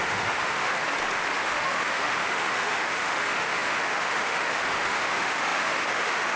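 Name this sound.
audience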